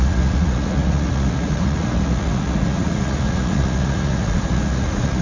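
Carrier packaged heat pump running steadily in heat mode: an even hum from the compressor and outdoor fan with a rush of air.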